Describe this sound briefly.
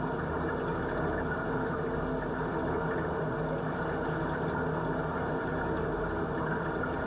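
Steady mechanical hum heard underwater in a swimming pool, the drone of the pool's pumps and filtration carried through the water, with several steady tones and no change in level.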